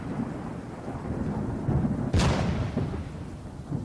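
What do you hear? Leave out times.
Thunder with rain.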